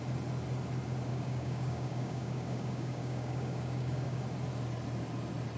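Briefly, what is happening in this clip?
Steady cabin drone of a Dodge Dakota pickup driving slowly on a snow-covered highway: a low engine hum mixed with tyre and road noise.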